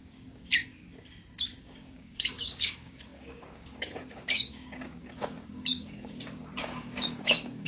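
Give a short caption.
Fischer's lovebirds calling.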